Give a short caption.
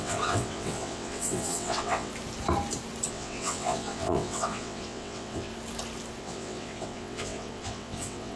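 Latex-gloved hands rubbing and squeezing seasoned raw chicken pieces in a stainless steel bowl: irregular wet handling noises and clicks, with a few sharper knocks.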